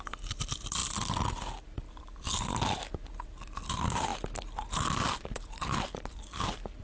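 Close-miked crunching and chewing of a small koala-shaped biscuit, with a loud crunch about once a second.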